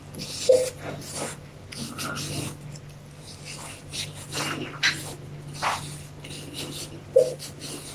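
Cotton pad with toner wiped over the skin of the face: soft, irregular rubbing strokes, with a few short sharp clicks near the start and near the end.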